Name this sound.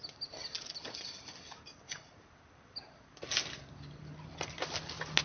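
crackling wood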